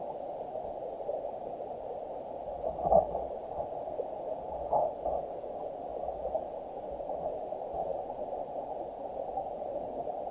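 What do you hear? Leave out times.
Muffled, steady rush of stream water picked up by a Garmin VIRB XE action camera held underwater, with a few soft knocks.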